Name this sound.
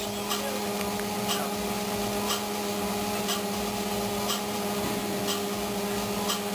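arcade machine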